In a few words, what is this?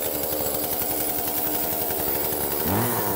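chainsaw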